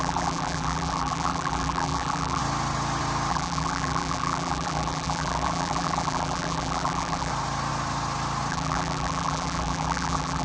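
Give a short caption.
Pressure washer's small engine running steadily at a constant speed, with the hiss of the high-pressure water spray from the wand.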